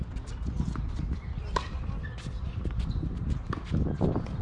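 Tennis rally on a hard court: sharp pops of rackets striking the ball and the ball bouncing, with quick footsteps, over a steady low rumble.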